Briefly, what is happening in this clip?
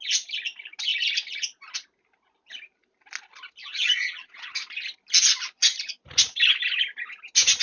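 Budgerigars chattering and warbling.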